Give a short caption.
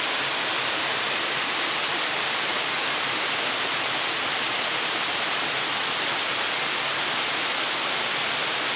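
Small waterfall cascading over a stepped rock face, giving a steady hiss of rushing water that does not change. The flow is on the low side, the water being down.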